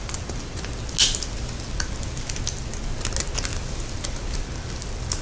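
Thick melted cheese sauce being poured from a small saucepan over crispy fried chicken in a skillet: faint scattered soft clicks and crackles, with one sharper click about a second in.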